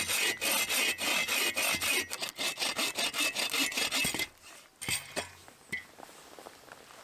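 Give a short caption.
Bow saw cutting through a moss-covered log.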